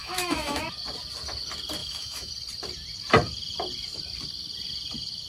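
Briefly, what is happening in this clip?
Steady high-pitched drone of insects.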